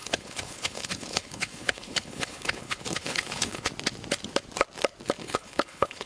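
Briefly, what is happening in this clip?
Pestle pounding in a mortar.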